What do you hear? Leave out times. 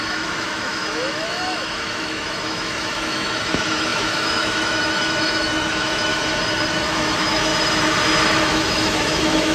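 Boeing 747-400 jumbo jet taxiing.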